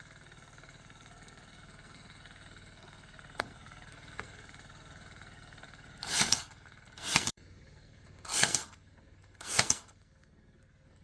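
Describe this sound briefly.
A hand tool cutting.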